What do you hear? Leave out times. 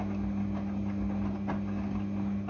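A Midea front-loading washing machine starts turning its drum a moment in, with a steady motor hum over the tumbling of the wet load.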